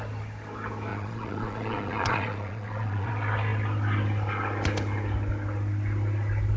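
Single-engine Cessna light plane flying overhead, its piston engine and propeller a steady low drone that grows slightly louder partway through. Two sharp clicks stand out, about a third and two thirds of the way in.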